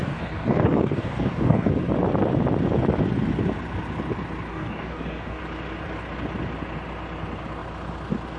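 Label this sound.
wind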